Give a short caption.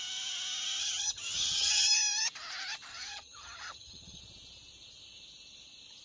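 Long-tailed shrike nestlings give shrill, wavering begging calls in two bursts while being fed.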